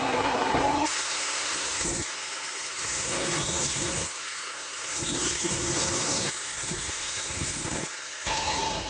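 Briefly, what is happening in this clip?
Power-tool work on metal, a hissing grind that cuts in and out abruptly in short stretches.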